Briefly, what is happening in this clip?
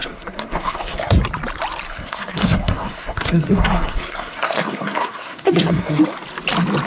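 Canoe being paddled.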